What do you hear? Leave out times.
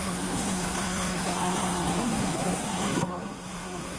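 A loud, steady electrical hum with a constant hiss.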